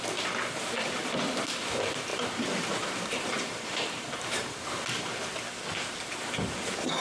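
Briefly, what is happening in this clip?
Low room noise from a seated audience: scattered small knocks, clicks and rustles from people shifting in chairs and handling paper.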